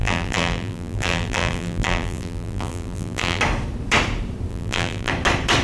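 Chalk writing on a chalkboard: about a dozen irregular, sharp taps and short scrapes as the lines of a structure are drawn.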